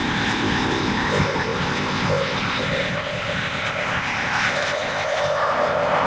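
DB Class 103 electric locomotive approaching and passing close, a steady rumble with a whine that rises in pitch for about two seconds and then holds.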